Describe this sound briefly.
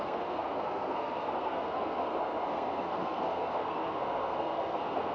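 River water rushing steadily over shallow rapids.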